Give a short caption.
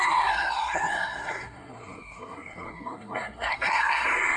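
Roosters crowing: about four long crows that fall in pitch, some overlapping, with shorter calls between them.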